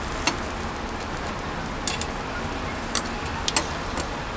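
About six light, sharp clicks or taps at irregular intervals over a steady background noise, the strongest about three and three and a half seconds in.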